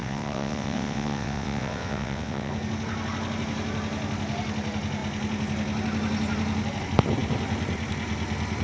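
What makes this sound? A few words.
car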